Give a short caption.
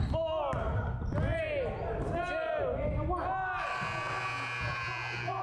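Basketball in play on a gym court: the ball bouncing and sneakers squeaking on the floor, echoing in the hall, amid voices.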